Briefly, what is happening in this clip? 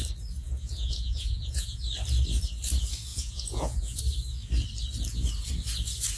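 Birds chirping in the background over a steady low rumble.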